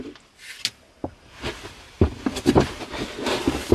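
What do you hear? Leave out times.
Metal frame parts of a folding camp cot clinking, rattling and scraping as they are handled and fitted together, with fabric rustling, in four spells of activity separated by short pauses.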